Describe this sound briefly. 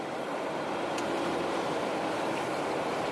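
Steady noise inside a car's cabin, from the car and its fan or road.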